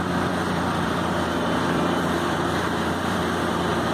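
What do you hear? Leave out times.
A fire engine's engine running at a steady speed to drive its water pump, with a steady hiss over it. The sound holds unchanged throughout.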